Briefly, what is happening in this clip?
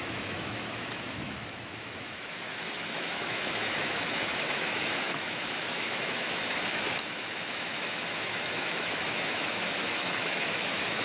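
Steady rain falling and splashing on the ground and garden.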